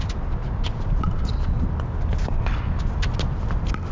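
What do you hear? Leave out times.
Pickleball paddles hitting the ball during a rally: sharp pops at irregular intervals, several of them with a short ring, along with shuffling footsteps on the court and wind rumbling on the microphone.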